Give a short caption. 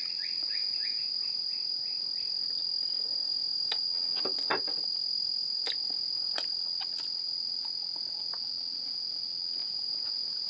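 Night insect chorus: one steady, high-pitched, unbroken trill.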